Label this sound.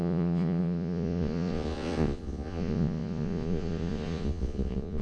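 car engine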